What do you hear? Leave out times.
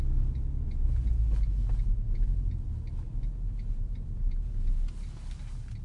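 Turbocharged four-cylinder engine of a Smart Forfour Brabus with an open cold-air intake, heard from inside the cabin.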